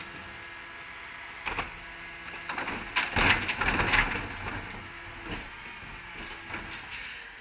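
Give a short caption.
Terberg TA-DE bin lift on a Dennis Elite 6 refuse truck lifting and tipping wheelie bins of general waste over the truck's running engine.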